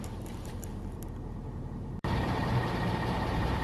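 Steady low hum of an idling pickup, heard from inside the cab. The source is most likely the 2020 Ford F-250's 6.7-litre V8 diesel. About halfway through, an edit cuts suddenly to a louder hum with a faint high steady whine over it.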